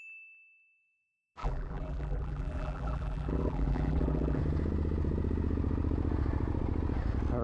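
A single chime-like ding that rings and fades over about a second. After a short silence a Suzuki V-Strom motorcycle engine cuts in, running at idle with an even pulse, and gets louder about three seconds in.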